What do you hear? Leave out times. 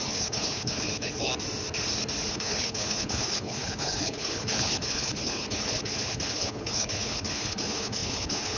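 Steady hiss, strongest in the high range, with faint voices talking in the background.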